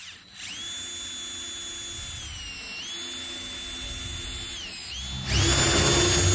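A DeWalt cordless drill with a 3/8-inch round burr bit spins up and runs with a high whine that dips and recovers twice as the speed changes, gouging foam core out of the bulkhead edge. Near the end it gets louder and rougher as the burr bites into the foam, then it stops abruptly.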